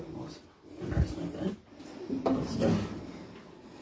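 A person's voice, low and indistinct, with a dull thump about a second in.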